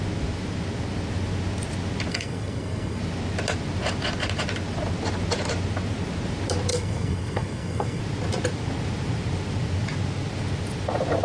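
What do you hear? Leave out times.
Hand assembly noises on a workbench, with the electric planer switched off.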